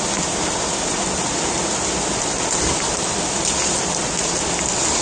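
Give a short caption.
Button mushrooms frying in hot oil in a wok: a steady sizzle with scattered small pops and crackles.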